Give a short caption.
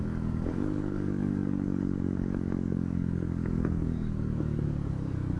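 Bajaj Pulsar's single-cylinder engine running through an aftermarket SC Project exhaust, with a deep, bassy note. The engine note falls slowly as the bike slows down.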